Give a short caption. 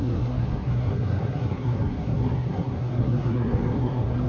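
Steady road and engine noise inside a car's cabin at highway speed: a constant low drone with tyre and wind rush.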